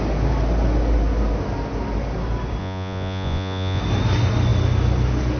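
A steady low mechanical rumble, its pitch stepping up about three and a half seconds in.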